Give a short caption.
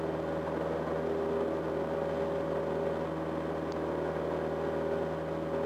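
Single-engine light aircraft's piston engine and propeller droning steadily in cruise, heard from inside the cockpit.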